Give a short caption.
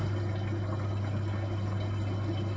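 Gorenje WA65205 front-loading washing machine running a wash: water rushing and sloshing in the drum.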